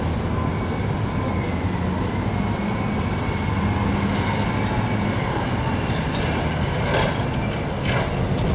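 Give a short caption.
Heavy diesel earthmoving machinery running: a motor grader.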